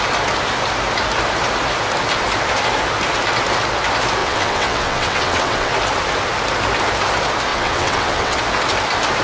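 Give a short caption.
Steady rain falling, a dense, even patter of drops that holds at the same level throughout.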